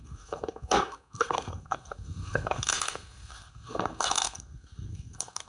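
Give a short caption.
Border Collie chewing a dried pig ear, the stiff treat crunching and tearing in its teeth.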